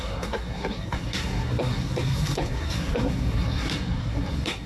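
A large knife striking and scraping a catla fish against a wooden chopping block: sharp, irregular knife strokes, about two a second, as the scales are scraped off. A steady low hum runs underneath.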